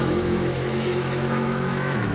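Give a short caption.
Race trucks' V8 engines running around the circuit, rising and falling in pitch as they pass.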